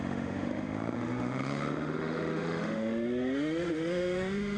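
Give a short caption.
Yamaha YZ85 two-stroke dirt bike engine accelerating on a trail, its pitch climbing and dropping back again and again as it revs up through the gears.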